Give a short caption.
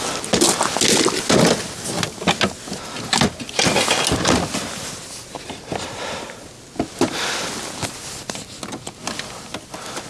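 Camping gear being handled by hand: a run of clinks, knocks and rustles.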